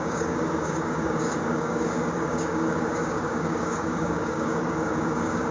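Steady mechanical hum of a running machine with an even droning pitch, and a few faint light ticks.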